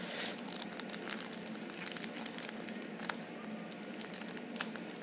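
Thin clear plastic wrapping crinkling and tearing as it is peeled by hand off a new puzzle cube: a run of small crackles and clicks.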